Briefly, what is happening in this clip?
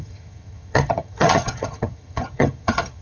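Skincare bottles and containers being put away on a desk: a series of knocks and clatters.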